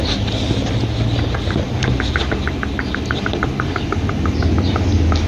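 Dog's fur rubbing against the microphone, with a quick run of short high squeaks at about six a second through the middle that fades away.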